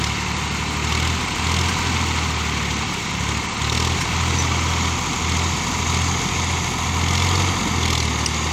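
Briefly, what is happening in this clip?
Massey Ferguson 240 tractor's three-cylinder diesel engine running steadily under load while pulling a rear blade that scrapes and levels soil.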